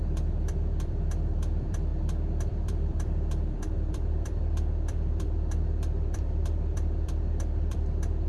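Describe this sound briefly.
A stopped vehicle's engine idling with a steady low hum, heard from inside the cab.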